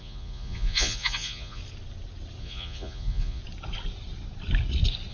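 A hooked shellcracker (redear sunfish) splashing at the surface beside the boat: one loud splash about half a second in, then smaller splashes and knocks, over a low rumble of wind and handling on the microphone.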